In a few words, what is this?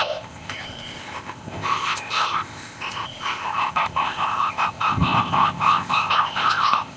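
goose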